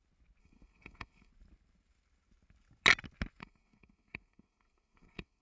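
Mountain bike rattling down a rough dirt singletrack: scattered clicks and knocks from the bike as the wheels hit bumps, the loudest clack about two and a half seconds in, over a low rumble of tyres on the ground.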